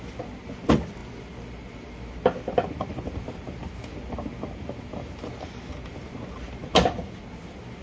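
Sharp clicks and knocks of hands working a transmission cooler line loose from its fitting and clips, the two loudest about half a second in and near the end, over a steady low hum.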